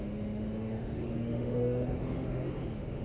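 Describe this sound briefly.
Inside the cabin of a 2011 Chrysler 200 on the move: steady road and tyre rumble.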